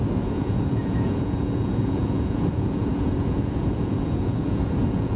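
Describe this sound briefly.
Cabin noise of a Boeing 737 MAX 8 descending on approach, heard from a window seat over the wing: a steady rush of airflow with the hum of its CFM LEAP-1B engines.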